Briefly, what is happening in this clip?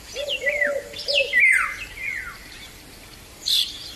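Golden-oriole-style birdsong.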